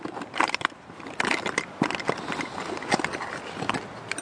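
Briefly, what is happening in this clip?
Hands rummaging through a suede zip pouch, with jars and bottles clinking and knocking against each other among rustling.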